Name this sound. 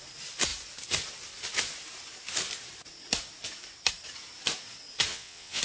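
undergrowth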